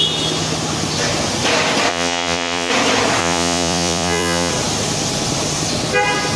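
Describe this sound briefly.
Pressure washer spraying water onto a car's wheel and bodywork: a steady hiss of spray over the machine's hum.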